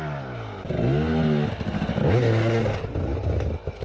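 Enduro motorcycle engine revving up and down in repeated surges under load while climbing a steep rocky section, dropping away briefly near the end.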